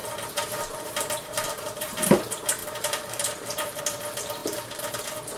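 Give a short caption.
Kitchen faucet running a thin, steady stream of water into a stainless steel sink, with a few sharp knocks now and then.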